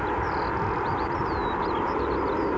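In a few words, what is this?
jet engine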